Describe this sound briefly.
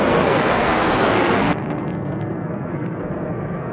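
Loud jet-engine noise from fighter jets flying past, a steady rushing sound.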